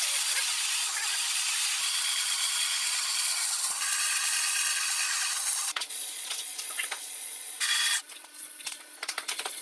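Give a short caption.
Cordless drill boring into wood in five bursts.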